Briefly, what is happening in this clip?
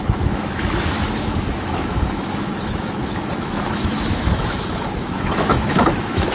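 Wind buffeting the microphone over waves slapping against a small open boat's hull, with a faint steady low hum underneath.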